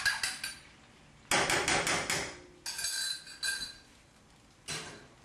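Kitchen clatter: sharp metallic knocks and clanks of cookware on a gas stove, in three short bursts about a second apart, the middle one ringing briefly.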